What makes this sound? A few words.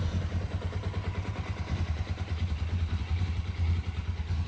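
motorcycle engine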